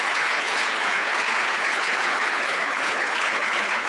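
Audience applauding, the clapping beginning to die away near the end.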